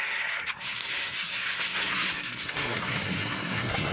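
Heavy rain falling as a dense steady hiss, with a low rumble of thunder swelling about two and a half seconds in.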